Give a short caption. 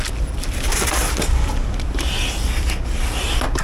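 Hand pump inflating an inflatable stand-up paddleboard.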